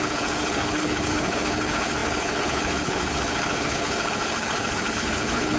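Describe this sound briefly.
Bench-run engine with a helical variable camshaft idling steadily at about 900 rpm.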